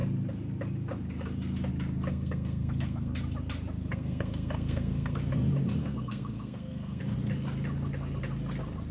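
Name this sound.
spoon scraping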